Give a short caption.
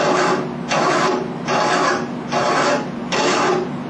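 Baileigh TN250 tube notcher cutting a notch in a tube.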